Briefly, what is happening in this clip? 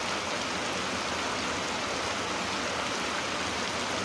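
Steady rain falling, an even unbroken hiss.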